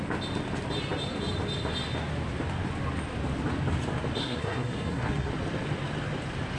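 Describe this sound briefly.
Busy street ambience: a steady rumble of traffic engines, with passers-by talking in the background.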